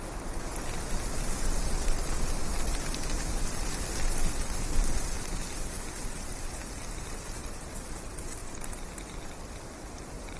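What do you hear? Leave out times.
Air rushing over the microphone of a quadcopter in flight.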